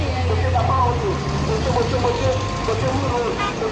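A car engine running close by in slow roadside traffic, a steady low hum that fades near the end, with people's voices chattering over it.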